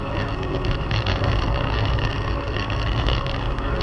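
Steady low rumble of a car driving at highway speed, tyre and engine noise heard from inside the cabin through a dashcam microphone.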